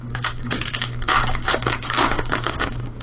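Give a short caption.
Foil Pokémon booster pack wrappers crinkling and tearing as packs are opened and the cards handled.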